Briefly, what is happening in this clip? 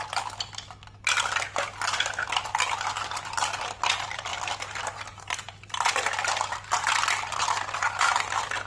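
A few isolated knocks.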